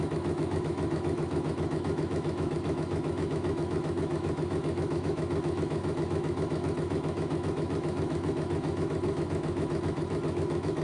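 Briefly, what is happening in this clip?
CNY computerized embroidery machine stitching out a design, a steady fast needle rhythm over the running motor, with no pause.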